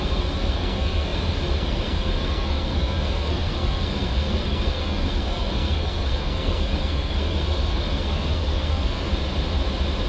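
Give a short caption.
Steady flight-deck noise of an Airbus A320 in flight: a low rumble under an even rush of air, with a faint high whine.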